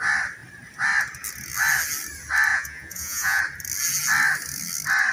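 A bird calling the same short note over and over, about seven evenly spaced calls, a little more than one a second.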